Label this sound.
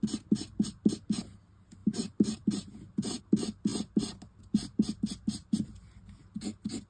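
marker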